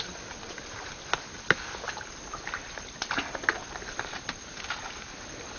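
Small water splashes and drips, scattered and irregular, as a net fish trap is lifted and handled in shallow swamp water, over a steady high-pitched hiss.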